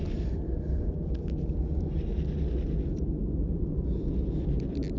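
A steady low outdoor rumble with no clear pitch, with a few faint clicks.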